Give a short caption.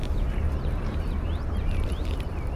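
Outdoor riverbank ambience: a steady low rumble with faint birds chirping throughout.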